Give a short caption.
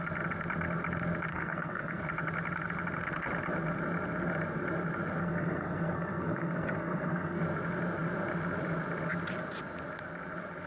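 Steady riding noise picked up by a bicycle-mounted camera on a wet cycle path: road and wind rush with a faint low hum, and a few sharp knocks from bumps.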